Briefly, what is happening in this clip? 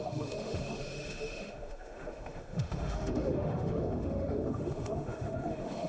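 Scuba regulator breathing underwater: a short hiss of inhaling through the regulator.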